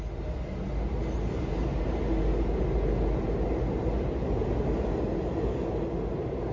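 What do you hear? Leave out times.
R68A New York City subway train pulling out of an underground station.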